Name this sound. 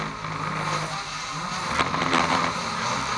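race car engine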